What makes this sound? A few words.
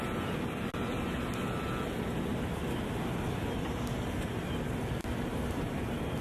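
floatplane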